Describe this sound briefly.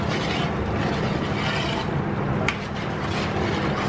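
Steady loud drone of a commercial kitchen's gas range and extraction.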